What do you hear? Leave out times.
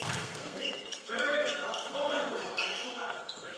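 Volleyball rally in an echoing sports hall.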